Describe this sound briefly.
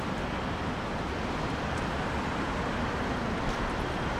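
Steady city road traffic: cars and other vehicles running along a busy street.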